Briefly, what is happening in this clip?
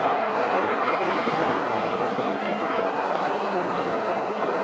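Passing road traffic of heavy lorries and cars: a continuous tyre-and-engine noise that swells and fades as each vehicle goes by, with a low engine drone heard now and then.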